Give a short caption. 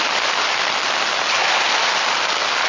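Heavy rain falling steadily, a constant hiss of a downpour on the pool water.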